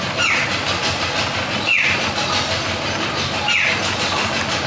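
Jungle babbler calling: three short notes that each fall in pitch, spaced about a second and a half to two seconds apart, over a steady background hiss.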